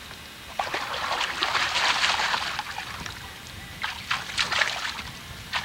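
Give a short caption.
Water splashing and sloshing in a small plastic wading pool as a child scoops and moves about in it.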